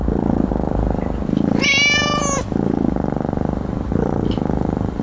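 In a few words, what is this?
cat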